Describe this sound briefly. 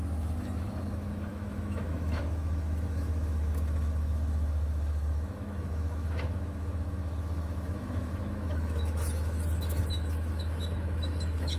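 Caterpillar 320CL hydraulic excavator's diesel engine running steadily under digging load, with short squeaks and a few clanks from the working arm and bucket.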